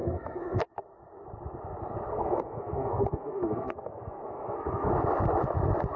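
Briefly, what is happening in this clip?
Muffled water noise heard through a camera held underwater, with scattered small clicks and ticks.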